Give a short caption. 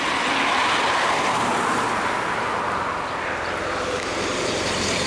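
Road traffic.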